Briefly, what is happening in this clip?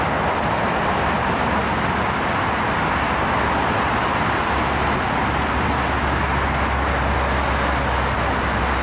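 Road traffic: cars driving past on a city street in a steady wash of tyre and engine noise.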